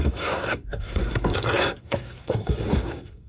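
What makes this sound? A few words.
jewelry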